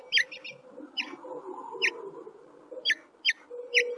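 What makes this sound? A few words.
baby birds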